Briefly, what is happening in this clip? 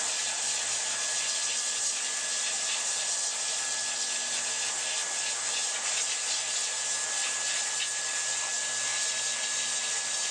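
Pet grooming dryer blowing steadily: a constant rush of air with a steady high whine from its motor.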